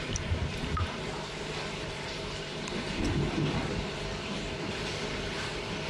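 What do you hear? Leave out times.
A steady low hum with small handling noises.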